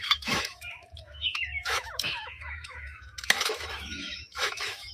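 Raw chicken being cut on a boti, a fixed curved blade: irregular sharp crunching cuts through skin and bone. Birds chirp in the background.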